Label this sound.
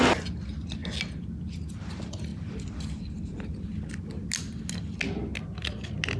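pliers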